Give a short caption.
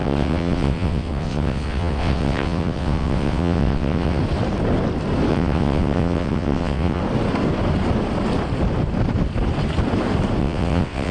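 Strong wind buffeting the microphone, a steady low rumble, with choppy water splashing.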